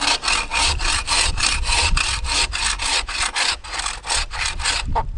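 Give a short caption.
Bow saw cutting through a tree branch by hand.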